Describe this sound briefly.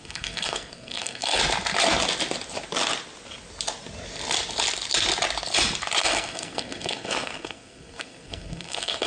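Plastic-foil wrappers of Panini Prizm Draft football card packs crinkling and tearing open, one pack after another.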